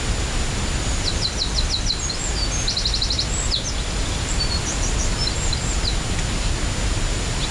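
A small songbird singing: a phrase of high, rapid trills and scattered quick notes starting about a second in and stopping around six seconds in, with a couple of single notes near the end. Underneath runs a steady low rumble of outdoor background noise and a faint constant high whine.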